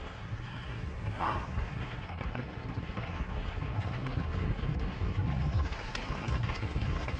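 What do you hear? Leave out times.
Wind buffeting the microphone over the clatter of an electric mountain bike going fast down a rough trail, with many sharp knocks and rattles from the bike and tyres on rocks.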